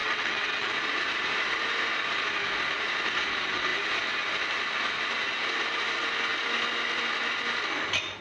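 Countertop blender motor running steadily as it blends milk and grated Gruyère cheese, then switched off abruptly a little after seven and a half seconds in.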